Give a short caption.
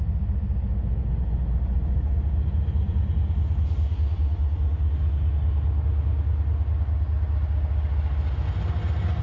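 Diesel-electric freight locomotive idling close by with a deep, steady engine hum.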